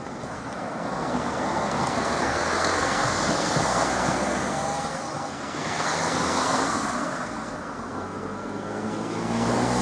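Road vehicles driving past close by, one after another: a car, a van and another car. Engine and tyre noise rises and fades three times, with the loudest pass about nine and a half seconds in.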